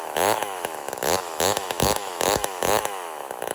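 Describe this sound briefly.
Vintage Lombard Super Lightning 68cc two-stroke chainsaw running out of the cut, loud through its empty-chamber muffler, revved up and let fall back over and over as it warms up after starting.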